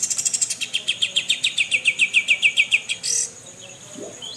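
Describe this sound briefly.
Cucak jenggot (grey-cheeked bulbul) giving its 'besetan' call.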